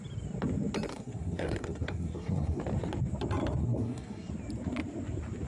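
Thunder: a low, uneven rumble with scattered sharp crackles.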